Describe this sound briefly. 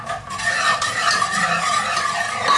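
A steel ladle stirring and mashing cooked dal in a pressure cooker, metal scraping and clicking against the pot.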